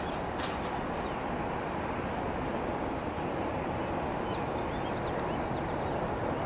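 Jet engine noise from a Boeing 737-800's CFM56 turbofans on final approach: a steady rumble that grows slowly louder as the airliner comes closer.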